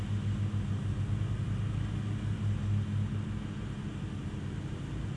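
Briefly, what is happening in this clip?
Zero-turn riding mower's engine running at steady mowing speed.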